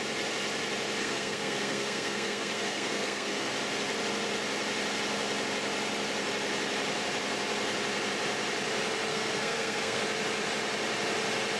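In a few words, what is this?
car engine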